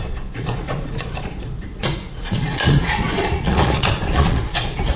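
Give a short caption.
Hand tubing cutter being turned around a copper pipe, its cutting wheel scoring the tube as it is tightened, with metal clicks and scraping.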